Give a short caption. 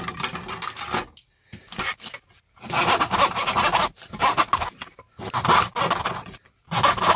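Hand panel saw cutting through a wooden strip held on a bench hook.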